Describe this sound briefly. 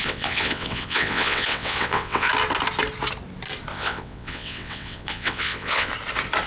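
Unboxing noise: a cardboard retail box being opened and a moulded orange plastic tray handled, with irregular scraping, rustling and small clicks of packaging as the hub is lifted out.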